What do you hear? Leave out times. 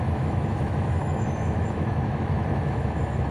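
Cabin sound of a NABI 416.15 transit bus with a Cummins ISL9 diesel engine: engine and road noise heard on board.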